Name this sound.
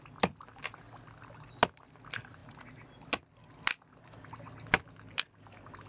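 knocks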